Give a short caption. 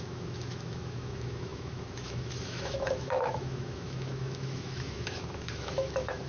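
Spatula pushing wet, dressed salad greens and chickpeas around on a ceramic plate, squishing with a few light taps and clicks against the plate.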